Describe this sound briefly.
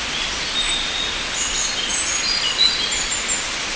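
Birds chirping: many short, high calls and quick trills, some overlapping, over a faint steady hiss.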